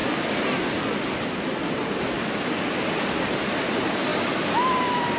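Shallow ocean surf washing in over a flat sandy beach: a steady rush of water. About four and a half seconds in, a brief high-pitched call sounds over it.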